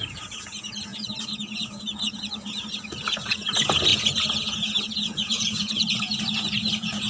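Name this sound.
chicks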